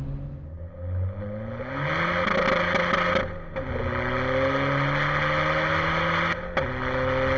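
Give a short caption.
Tuned SEAT Ibiza TDI turbodiesel accelerating hard through the gears, its engine pitch climbing in steps with a brief drop at a gear change.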